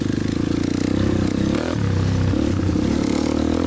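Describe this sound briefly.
Kayo pit bike's single-cylinder engine running under way, its pitch rising and falling as the throttle opens and closes.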